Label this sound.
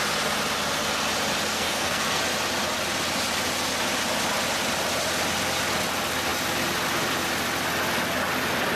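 wood chipper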